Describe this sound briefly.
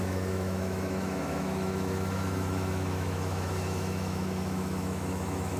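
John Deere Z994R ZTrak zero-turn mower's diesel engine running steadily at working speed while it mows grass, a constant even drone throughout.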